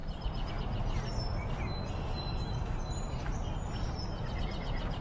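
Outdoor ambience fading in: small birds chirping and trilling over a steady low rumble.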